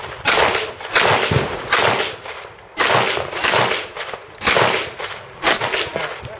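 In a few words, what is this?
handgun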